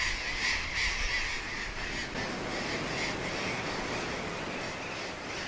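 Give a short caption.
Flock of burrowing parrots screeching from their cliff colony.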